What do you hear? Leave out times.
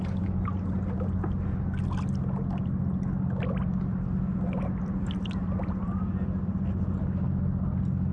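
Small outboard motor idling with a steady low hum, under light water splashes and small knocks from a sea catfish being unhooked at the side of an inflatable boat.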